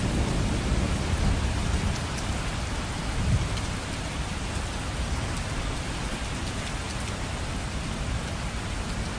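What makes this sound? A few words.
rain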